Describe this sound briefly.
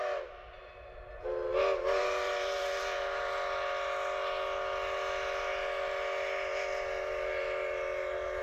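1924 Baldwin steam locomotive Santa Maria Valley #205 sounding its steam whistle for a grade crossing: a short blast.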